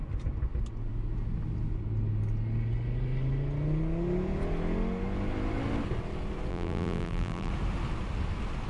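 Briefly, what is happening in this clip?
MTM-tuned Audi RS3's 2.5-litre turbocharged five-cylinder under way, running at a steady engine speed over loud road and tyre noise.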